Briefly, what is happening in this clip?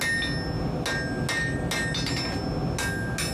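A power hammer pounds a red-hot steel bar with rapid, evenly spaced blows.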